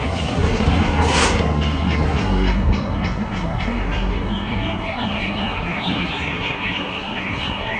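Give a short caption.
Many small birds chirping in a busy, continuous chorus over a low steady rumble.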